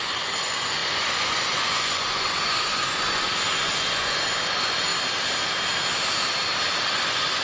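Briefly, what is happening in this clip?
Steady whine and rush of the parked Avro RJ85's turbines running at idle: several high, steady whistling tones over an even rush, unchanging throughout.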